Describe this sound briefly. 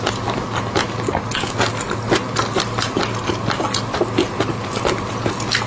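Close-miked eating of large prawns: lips sucking at a prawn head and chewing roe-topped prawn meat, with a constant patter of small wet clicks and crackles from shell and roe.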